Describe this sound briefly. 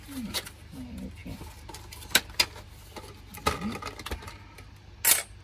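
Small metal computer parts being handled: the thin sheet-metal back plate of a PCIe network card clicking and clinking.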